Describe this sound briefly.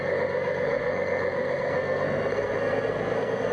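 Steady, loud engine-like drone of a running RC construction machine, picked up close by a camera mounted in its cab.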